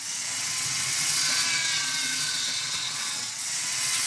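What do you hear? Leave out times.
Electric angle grinder with a thin cutting disc slicing through a steel pipe.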